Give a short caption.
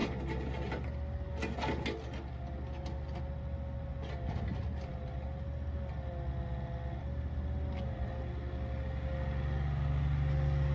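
Mini excavator's Kubota diesel engine running steadily under load, with a wavering hydraulic whine as the boom and bucket are worked, and several sharp metallic clanks from the arm and bucket.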